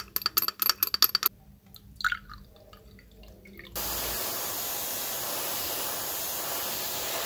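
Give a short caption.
A quick run of light clinks with a ringing tone on a small glass beaker.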